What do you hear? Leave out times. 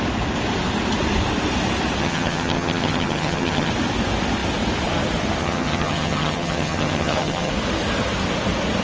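Loud, steady rushing of a waterfall close by, an even wash of falling water.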